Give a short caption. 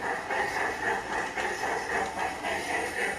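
G-scale PIKO model steam tank locomotive running around a loop of brass track with its coaches.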